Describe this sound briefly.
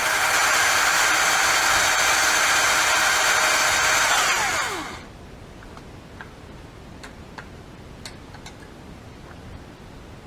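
Cordless drill boring a small hole through a wooden dowel.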